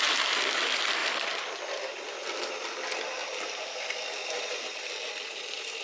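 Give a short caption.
OO gauge model trains running on the track.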